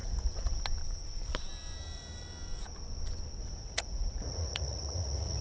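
Cicadas singing in a steady high drone, over a low rumble, with a few sharp clicks.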